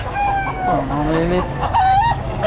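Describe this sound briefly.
Several roosters crowing over one another, their calls overlapping, with chickens clucking in between.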